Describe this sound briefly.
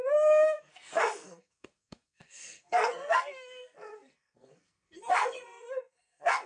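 Staffordshire bull terrier howl-talking: several bouts of drawn-out, wavering moans mixed with short sharp yips, with brief pauses between bouts, mimicking 'I love you'.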